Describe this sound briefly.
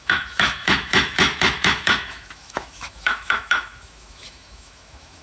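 Wooden mallet striking a chisel to carve into the old trunk of a sanh Nam Điền (ficus) bonsai.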